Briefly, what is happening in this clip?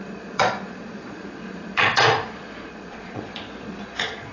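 A metal teaspoon and small spice jars clinking and knocking against a stainless steel saucepan and a wooden cutting board: about eight short, separate clinks.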